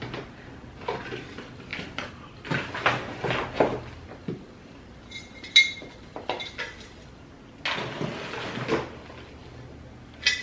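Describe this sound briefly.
Potting mix being scooped from a plastic tub and poured into a terracotta pot: irregular gritty rustles and pours, scrapes of the scoop against the tub, and a few light knocks.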